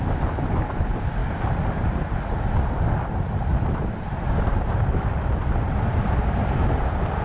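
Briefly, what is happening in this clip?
Steady wind rushing over the microphone of a camera mounted on the outside of a moving vehicle, over continuous low road and engine noise from the drive.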